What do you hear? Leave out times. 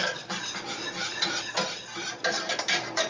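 A metal whisk beating in a pan, with rapid, irregular clicks and scrapes, as powdered soup mix is whisked into warm water.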